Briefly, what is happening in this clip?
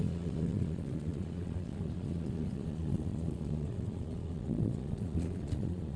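Engine and road noise of a moving vehicle in city traffic.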